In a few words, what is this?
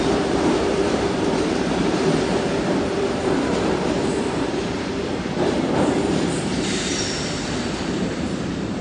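train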